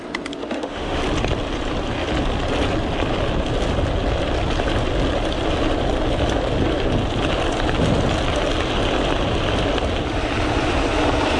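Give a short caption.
Bicycle tyres rolling over a loose gravel track, a steady rumble with wind on the microphone.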